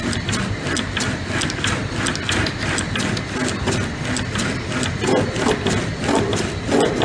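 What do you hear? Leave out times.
Model railway wagon's wheels scrubbed back and forth on a paper towel wetted with methylated spirits over the rail, cleaning the dirt off them.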